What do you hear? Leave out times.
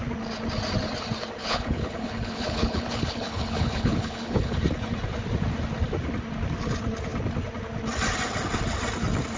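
Wood lathe running with a steady motor hum while a flat chisel cuts the spinning wood.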